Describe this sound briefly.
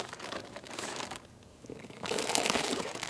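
Plastic zip-lock bags crinkling as food packs are handled and lifted out of a Yeti Hopper 18 soft cooler, along with its stiff zipper being dragged open. Irregular rustling comes and goes.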